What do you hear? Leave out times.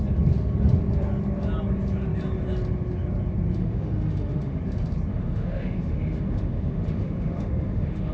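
Interior of a Class 170 Turbostar diesel multiple unit: a steady low running rumble with a whine that falls in pitch as the train slows into a station.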